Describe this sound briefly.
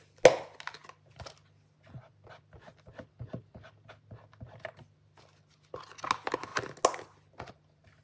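Cardstock and paper rustling as crafting supplies are handled and set down on a table.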